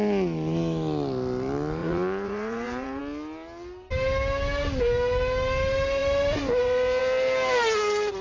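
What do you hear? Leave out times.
Yamaha R6's 600 cc inline-four sport-bike engine revving hard.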